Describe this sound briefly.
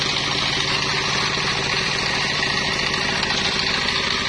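Engine of a home-built mobile sawmill running steadily under load, driving a large circular saw blade that rips waru (sea hibiscus) wood into planks.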